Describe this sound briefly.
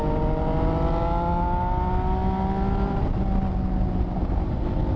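MV Agusta F3 inline-three engine accelerating hard through the gears.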